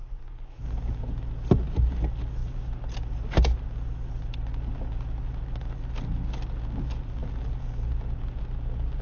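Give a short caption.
Car engine running, heard from inside the cabin as the car is driven.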